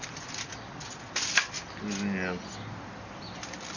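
Aluminium foil crinkling and crackling under hands handling a trout on it, in short irregular crackles with a denser burst about one and a half seconds in. A brief voiced sound comes about two seconds in.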